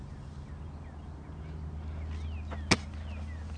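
Low steady outdoor hum with a few faint chirps. About two and a half seconds in comes a single sharp smack: a football caught in the punter's hands just before his punt.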